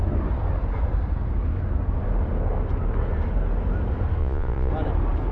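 Steady low rumble of wind on the microphone mixed with the road noise of a moving car, with no single event standing out. A voice starts shouting right at the end.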